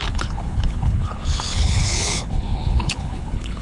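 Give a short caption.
A person eating cockles and small octopus by hand: repeated short biting, chewing and sucking sounds, with small clicks of the cockle shells being handled.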